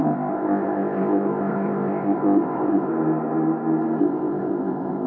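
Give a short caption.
Gong ringing in a sustained wash of many overlapping tones that waver and beat against each other.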